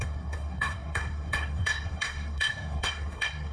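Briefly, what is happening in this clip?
Metal spoon clinking against a ceramic plate as it presses and shapes a mound of mashed food.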